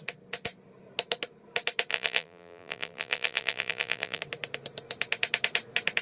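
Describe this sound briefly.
A mallet tapping a metal fish pattern down into casting sand to bed it for a sand mould: a few short groups of quick taps.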